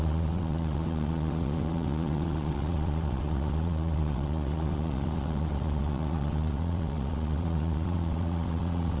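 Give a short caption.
Piper PA-28 Warrior's four-cylinder Lycoming engine and propeller running at a steady high power through liftoff and the climb-out, heard inside the cabin.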